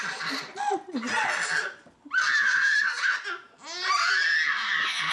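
A baby laughing hard in four high-pitched bursts with short breaks between them.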